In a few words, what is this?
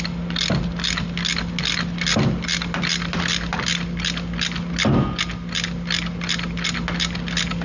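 ratchet wrench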